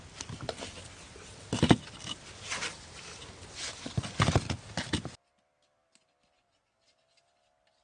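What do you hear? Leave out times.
Rough stones being handled and set into wet mortar: rubbing and scraping of rock on rock and cement, with sharp knocks of stone against stone.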